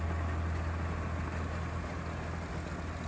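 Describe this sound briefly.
New Holland 1545 rice combine harvester's diesel engine running steadily as the tracked machine drives by at close range, a loud deep hum.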